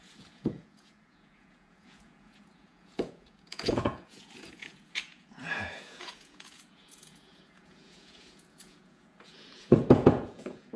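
Metal parts being handled by hand: scattered knocks and clinks, with a quick run of louder knocks near the end.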